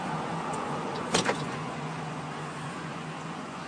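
6.6-litre gas V8 idling steadily, heard as a low, quiet hum inside the truck's cab, with one brief click about one and a half seconds in.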